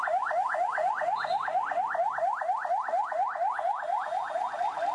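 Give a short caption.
Police truck siren in fast yelp mode.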